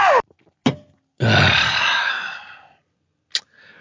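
A long, breathy human sigh lasting about a second and a half and fading away, with a short click just before it and another after it.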